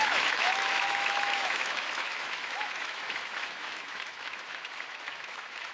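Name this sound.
applause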